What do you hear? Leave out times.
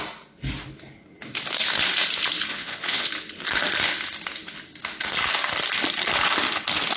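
Plastic and foil ration packaging crinkling and rustling as it is handled, in irregular bursts with short pauses.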